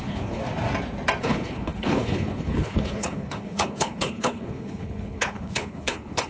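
Hammer striking the stuck steel twist-lock handle on a shipping-container chassis, sharp metal-on-metal blows to free a lock that won't turn. A few scattered strikes are followed from about two and a half seconds in by a rapid steady run of about three blows a second.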